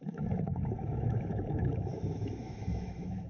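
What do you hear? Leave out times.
Scuba diver's exhaled breath bubbling out of the regulator, heard underwater.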